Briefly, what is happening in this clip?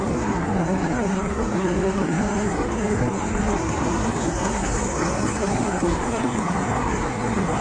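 Revolt RV400 electric motorcycle on the move: a steady hum that drifts slowly up and down in pitch over road and wind noise.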